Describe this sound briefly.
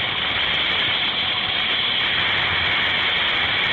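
Yamaha Apex snowmobile's four-stroke four-cylinder engine running at trail speed, mixed with rushing air in a loud, steady roar.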